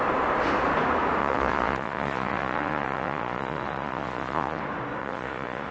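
Steady, even background noise, a mix of hiss and rumble with no distinct events, dropping slightly in level about one and a half seconds in.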